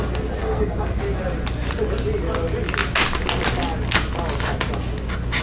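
A foil trading-card pack being torn open and handled, with a quick run of crinkles and sharp clicks about two and a half seconds in.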